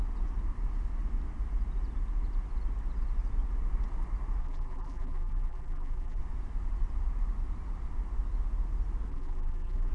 19:20 Walberswick, Halesworth, Suffolk Coastal Area - wetland ambience
England, United Kingdom, 23 March 2022